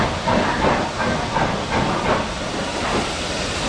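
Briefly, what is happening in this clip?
LMS Fowler 3F 'Jinty' 0-6-0 tank engine No. 47406 running in.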